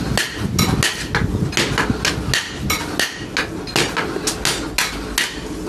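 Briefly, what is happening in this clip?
Hand hammer striking a red-hot cleaver blank of disc-plough steel on a steel post anvil.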